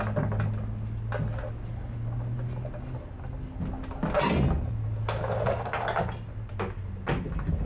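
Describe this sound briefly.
Steel leaf spring leaves being shifted and knocked into place by hand: scattered metal clanks and scrapes.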